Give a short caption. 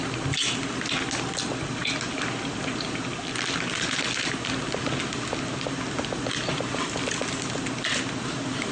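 Mouth sounds of a person chewing boiled crab, with scattered small clicks and a few sharper cracks of crab shell being picked apart by hand, over a faint steady hum.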